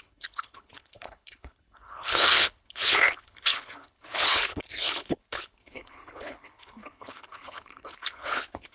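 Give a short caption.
A person biting into and chewing a large steamed pork momo dumpling close to the microphone: a long run of irregular mouth sounds in loud clusters, with quieter gaps between.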